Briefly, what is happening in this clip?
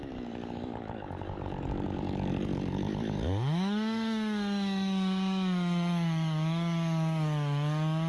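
Two-stroke chainsaw cutting into a pine trunk.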